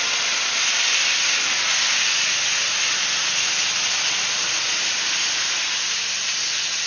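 Rotovac Bonzer carpet-cleaning wand on vacuum extraction, pulling air and water out of wet carpet: a loud, steady hiss of suction through the wand head, with a faint low hum underneath.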